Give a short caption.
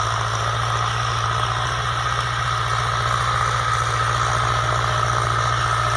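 Ford 6600 tractor's three-cylinder diesel engine running steadily under load while pulling a disc harrow.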